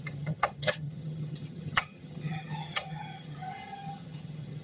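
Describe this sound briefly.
Sharp metallic clicks and taps of a screwdriver and small parts on a two-stroke brush cutter's carburetor as it is taken apart to clear a blockage.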